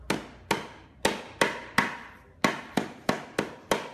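A knife chopping lemongrass stalks on a wooden chopping block: about ten sharp chops, two or three a second, each with a short metallic ring from the blade.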